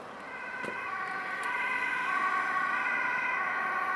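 Ambulance two-tone siren, alternating between a higher and a lower note, growing louder from about half a second in as the vehicle approaches, then holding steady.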